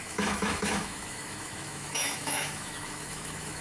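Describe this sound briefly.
A kitchen utensil knocking and clinking against a stainless-steel cooking pot.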